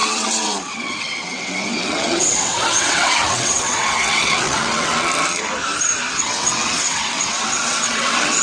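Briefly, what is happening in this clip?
Drift cars' engines revving up and down over and over while their tyres squeal and skid in slides.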